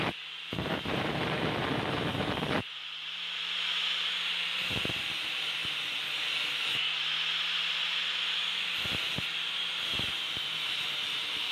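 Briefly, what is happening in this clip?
Electric angle grinder running with a steady high whine, its disc grinding rust off the steel blade of a machete.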